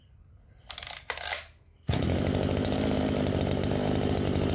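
The recoil starter of a STIHL 26 cc two-stroke brushcutter is pulled lightly, giving a brief rasp about a second in. The engine catches about two seconds in and then runs steadily. The spring-assisted starter gets it going with an easy pull.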